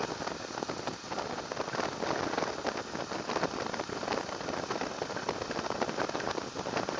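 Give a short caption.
Wind rushing and crackling over the microphone of a camera on a moving motorcycle at road speed, with road noise underneath.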